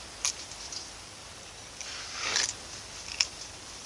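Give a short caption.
Young macaque biting and chewing a piece of green fruit: faint, scattered clicks of its bites and chewing.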